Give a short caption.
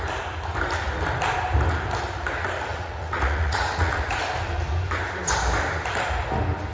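Table tennis rallies: the celluloid ball clicking sharply off the rackets and the table in quick back-and-forth strikes, over a steady low hum.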